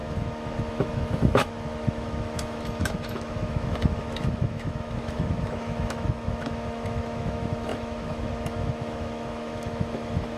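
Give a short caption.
Steady mechanical hum like a running room fan, with scattered small clicks and knocks.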